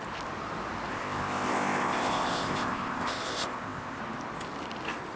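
A vehicle passing by: a rushing noise that swells to a peak about one and a half seconds in and then slowly fades.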